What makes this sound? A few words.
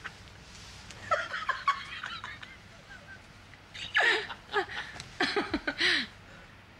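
laughter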